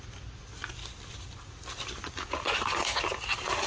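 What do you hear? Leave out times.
Paper banknotes crinkling and rustling as they are handled, counted and slid into a binder's vinyl envelope. It is faint.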